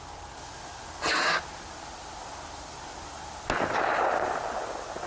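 Firework rocket fired from an RC model plane: a short rushing hiss about half a second in, then a single sharp bang about two seconds later with a crackling tail that fades out.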